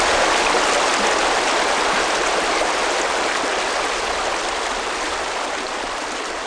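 Stream water flowing over rocks as a steady rushing wash with no separate splashes. It fades slowly and then stops abruptly near the end.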